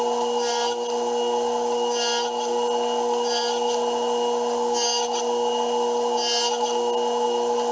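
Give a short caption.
Table saw running steadily while the blade cuts finger-joint slots in a pine board pushed through on a box-joint sled.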